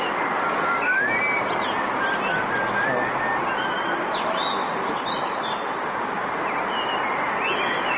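Small birds chirping and twittering over a steady background rumble from the trains approaching in the distance.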